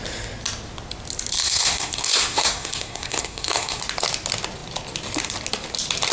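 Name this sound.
foil wrapper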